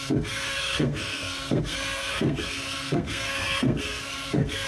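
Epson-based direct-to-garment printer printing a shirt: the print-head carriage runs back and forth with a steady whir. A short knock comes regularly, about every three-quarters of a second, in time with the passes.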